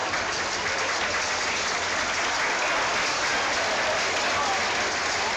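Audience applauding, a loud steady clatter of many hands.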